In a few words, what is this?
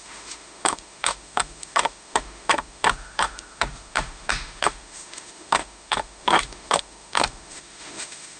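tool strikes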